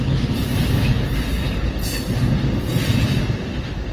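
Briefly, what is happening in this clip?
Amtrak bi-level passenger train rolling away along the track, its wheels rumbling with short high squeals now and then, fading as it recedes.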